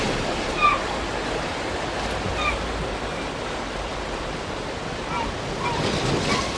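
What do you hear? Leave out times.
Sea surf washing onto a beach, with birds calling over it in many quick, short repeated cries.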